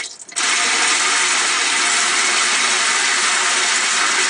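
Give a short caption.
Bathtub faucet running, a steady stream of water pouring from the spout into a filling tub.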